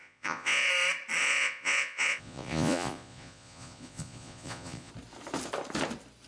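A hand-blown duck call giving a run of quacks, about two a second, ending about two seconds in. After that come rustling and clicking as gear bags are handled and opened.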